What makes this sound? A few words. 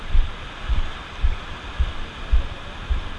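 footsteps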